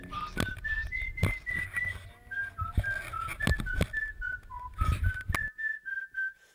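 A person whistling a tune in short, stepping notes, with several sharp knocks on the microphone; it stops about a second after the picture goes dark.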